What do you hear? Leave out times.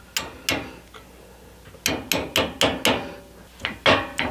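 Brass-headed hammer striking a steel punch set against a cement mixer's wheel-hub axle end.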